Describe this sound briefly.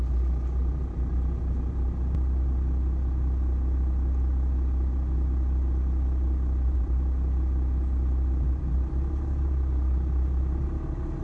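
Volkswagen Amarok pickup running with a steady low engine drone.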